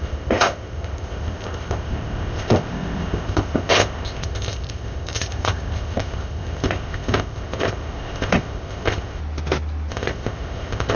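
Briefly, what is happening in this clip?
Kitchen knife slicing peeled eggplant on a plastic cutting board: irregular sharp knocks of the blade striking the board, over a steady low hum.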